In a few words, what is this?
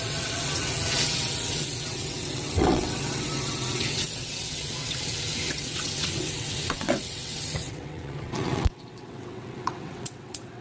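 frying pan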